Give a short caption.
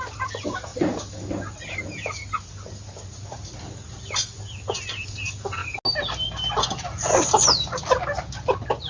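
A flock of young chickens clucking softly as they peck and scratch for food on dirt, with many short ticks of pecking and a couple of high, falling calls.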